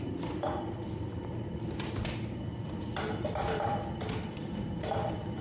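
Scattered light clinks and taps, some with a short ring, as puppies knock against the toys hanging from a PVC play frame; a cluster of them comes about three and a half seconds in.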